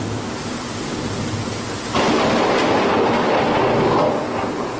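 Heavy rain with thunder rumbling; about two seconds in a louder rumble sets in abruptly, holds for about two seconds, then eases back.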